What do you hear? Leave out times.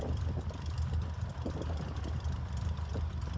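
Aeronca Champ light plane's small flat-four engine idling steadily on the ground, propeller turning.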